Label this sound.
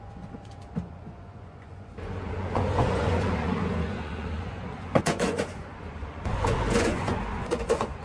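car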